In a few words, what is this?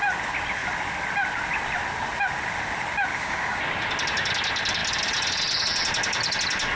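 birds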